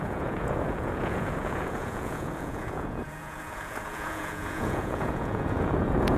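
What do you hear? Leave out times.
Snow scraping and hissing under a rider sliding down the slope, with wind rushing over the glasses-mounted microphone.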